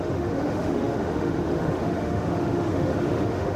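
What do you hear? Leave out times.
Pilatus PC-12 NG's single Pratt & Whitney PT6A turboprop and propeller running loud and steady, heard from inside the cockpit while the aircraft is on the runway.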